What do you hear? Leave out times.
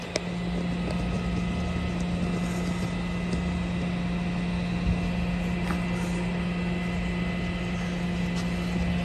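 Tow truck's engine idling steadily, a constant even hum.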